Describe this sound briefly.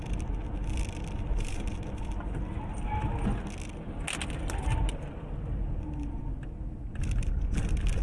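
Inside a moving car.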